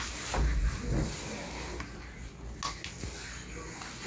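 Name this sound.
push button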